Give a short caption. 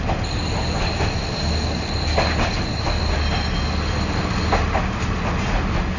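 Inside a KiHa 40 series diesel railcar running on jointed track: a steady low rumble from the engine and running gear, with wheels clicking over rail joints.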